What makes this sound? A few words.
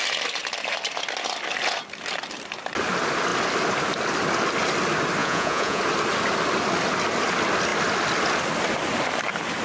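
stream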